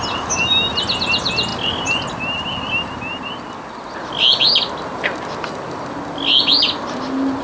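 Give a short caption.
Songbirds singing.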